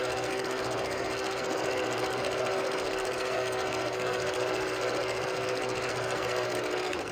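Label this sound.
motor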